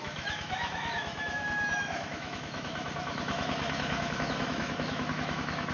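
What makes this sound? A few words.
rooster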